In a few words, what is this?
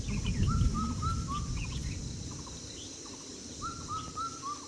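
bird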